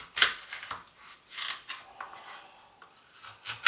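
Kitchen knife cutting through raw carrots on a cutting board: several separate crunching cuts, the loudest about half a second in and just before the end.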